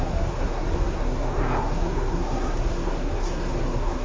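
Steady low rumble of vehicle engines idling in traffic, heard from inside a car's cabin, with a few faint high ticks in the second half.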